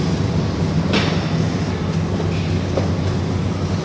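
Steady machinery hum and hiss in a pump room, with a faint knock about a second in.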